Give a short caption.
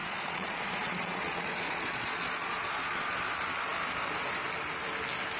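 HO-scale model freight train running on the layout's track: a steady whirring hiss of the motor and the wheels rolling on the rails, without a break.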